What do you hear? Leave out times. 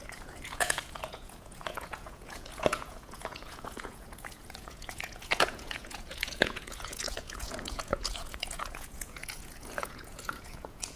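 Labrador retriever chewing and biting raw duck close to the microphone: wet chewing with irregular sharp crunches.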